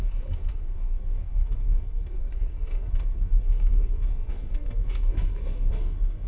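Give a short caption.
Passenger train car rolling at low speed, heard from inside a compartment: a steady low rumble with scattered clicks from wheels and fittings. One sharp knock.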